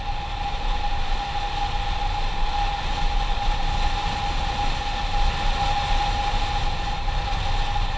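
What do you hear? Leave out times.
Motorcycle engine running at a steady, unchanging speed while riding, with wind rumbling on the microphone.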